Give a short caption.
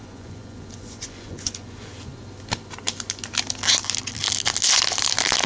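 Foil wrapper of a Pokémon card booster pack crinkling and tearing as it is pulled open by hand.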